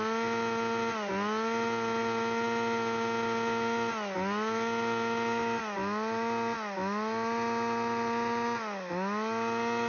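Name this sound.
chainsaw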